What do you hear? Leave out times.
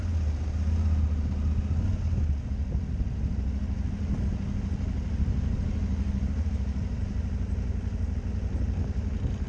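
Motorcycle engine running under way, heard from a camera mounted on the bike, with wind noise over the microphone.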